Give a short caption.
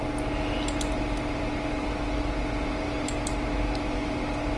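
Computer mouse clicking, about eight irregular clicks, some in quick pairs, over a steady low hum in the room.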